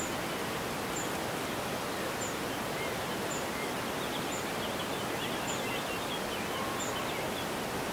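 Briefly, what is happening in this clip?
Steady outdoor country ambience: an even hiss of open air with faint, scattered distant bird chirps.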